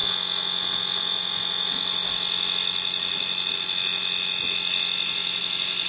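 Diamond wheel grinding the flute of a high-speed steel end mill: a loud, steady, high-pitched whine made of several whistling tones.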